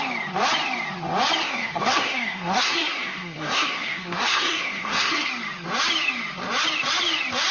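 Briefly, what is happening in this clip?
Supercharged Kawasaki Ninja H2 inline-four revved in rapid repeated throttle blips while standing. A high supercharger whistle falls away as each rev drops.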